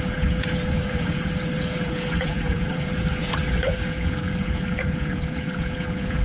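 Steady low rumble and a thin steady hum from a bass boat holding position on calm water, with a few sharp clicks about every second and a half.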